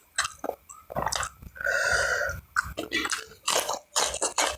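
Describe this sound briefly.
Close-up chewing of spicy meatball and smashed tempe: a constant, irregular patter of wet chewing and biting sounds.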